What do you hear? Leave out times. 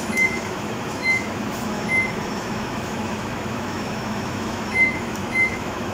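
GoldStar microwave oven's touch-control keypad beeping as its buttons are pressed: seven short, high beeps at uneven intervals, with a faint steady hiss in the background.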